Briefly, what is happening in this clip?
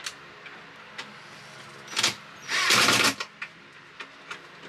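Ryobi cordless drill running in short bursts as it bores screw holes.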